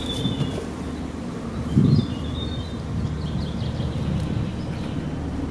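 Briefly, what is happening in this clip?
Woodland birds chirping in short high calls.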